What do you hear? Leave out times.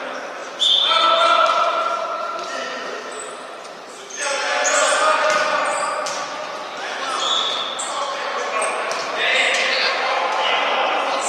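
Futsal ball being kicked and bouncing on a wooden sports-hall floor, many sharp hits one after another, with players' shouts echoing around the hall.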